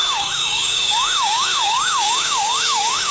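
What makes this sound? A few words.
siren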